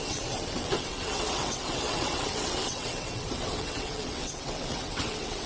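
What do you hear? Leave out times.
Automated case packing line with a delta (spider) robot running: a steady machine noise with frequent short clicks and knocks throughout.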